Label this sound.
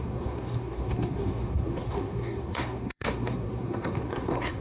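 trading cards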